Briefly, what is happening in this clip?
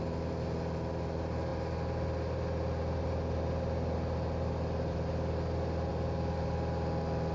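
Cessna 182G Skylane's six-cylinder Continental O-470 engine and propeller running steadily in flight, heard as a steady drone inside the cockpit.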